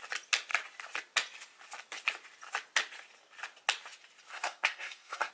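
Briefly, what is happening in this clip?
Tarot deck being shuffled by hand.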